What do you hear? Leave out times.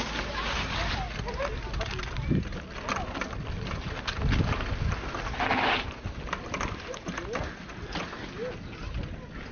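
Mountain bike descending a rough dirt trail, heard from a camera on the bike.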